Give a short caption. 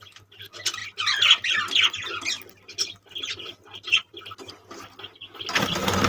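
Budgerigars chirping in short bursts and wings flapping as birds fly off the seed dish.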